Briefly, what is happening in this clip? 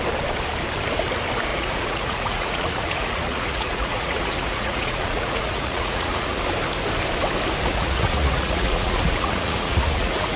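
Shallow river water running over a rocky riffle: a steady babbling rush.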